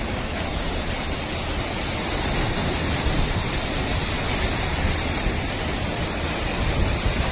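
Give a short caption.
Steady rushing of breaking sea surf, with wind rumbling on the microphone.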